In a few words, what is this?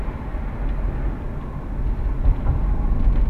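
car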